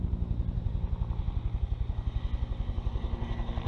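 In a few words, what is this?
engine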